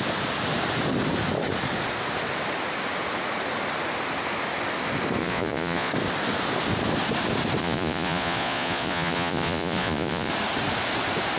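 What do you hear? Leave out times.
Fast, swollen mountain river rushing over rocks and around boulders: a steady, dense whitewater rush, with irregular low buffeting of wind on the microphone.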